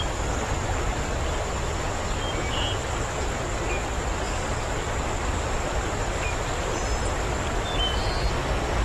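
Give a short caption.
Waterfall water rushing steadily.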